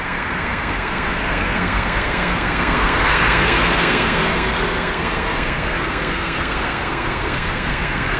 鹽埕區光明里, Kaoshiung City - soundwalk
In the morning, Walking in the streets, Traffic Sound
Kaohsiung City, Taiwan, 14 May 2014, 06:46